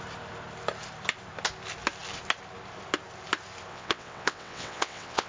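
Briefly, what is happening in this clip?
A blade chopping into a coconut.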